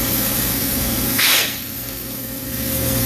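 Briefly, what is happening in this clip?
Steady hum and hiss of a powered-up Mori Seiki SL-6B CNC lathe.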